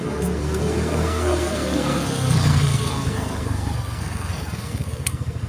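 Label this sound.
vehicle engine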